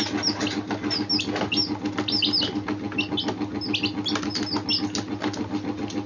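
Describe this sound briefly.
Domestic chicks peeping.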